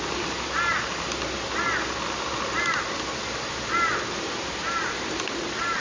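A bird calling six times, about once a second, each call a short note that rises and falls, over a faint steady hiss. A single sharp tick comes near the end.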